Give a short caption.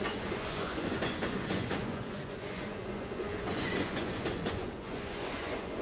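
Railroad cars rolling past, wheels clacking over rail joints, with high-pitched wheel squeal that comes and goes, typical of cars taking the curve of a wye.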